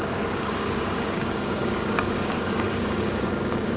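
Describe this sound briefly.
Renault Laguna II engine idling steadily, with a few sharp clicks.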